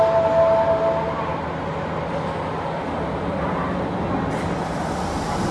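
Osaka Metro 80 series subway train standing at an underground platform, with a steady hum. Two steady tones sound over it and fade out about a second in.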